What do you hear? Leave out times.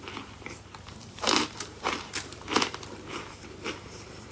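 Chunks of a molded cornstarch block being bitten and chewed.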